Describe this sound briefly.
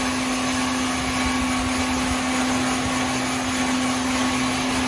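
Sawmill machinery running.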